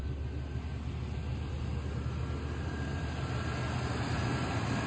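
1991 Cadillac Brougham's 305 cubic inch (5.0-litre) throttle-body-injected V8 idling steadily and running smoothly, "like a sewing machine".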